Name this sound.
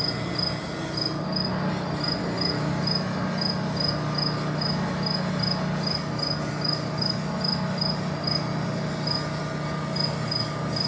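insect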